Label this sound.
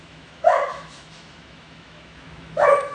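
dog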